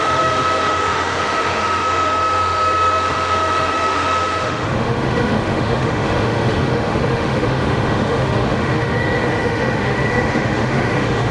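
Trenitalia E.464 electric locomotive standing at the platform, its electrical equipment and cooling blowers running with a steady rushing hum and thin whining tones. The higher whine cuts out about four and a half seconds in, and lower and higher tones carry on after it.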